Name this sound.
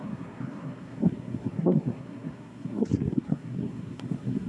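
wind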